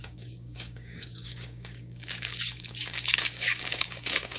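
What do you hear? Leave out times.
Foil wrapper of a Magic: The Gathering set booster pack being torn open and crinkled.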